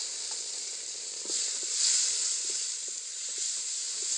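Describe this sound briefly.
Chicken pieces frying in a metal pot over a wood fire, sizzling loudly, with a spoon clicking against the pot as they are stirred.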